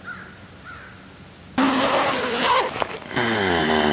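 A few faint crow caws, then, a little under two seconds in, a sudden loud rustling rush, followed near the end by a loud low-pitched drone that dips in pitch and then holds steady.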